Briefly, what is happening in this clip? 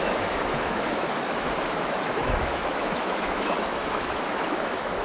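Shallow river rapids rushing steadily over boulders. A few short low thumps sound over it.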